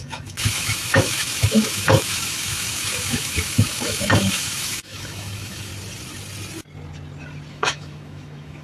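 Riced cauliflower sizzling in a nonstick frying pan as a silicone spatula stirs it, with several sharp knocks and scrapes of the spatula against the pan. The sizzle cuts off suddenly about four and a half seconds in, leaving a faint hum and a single tap near the end.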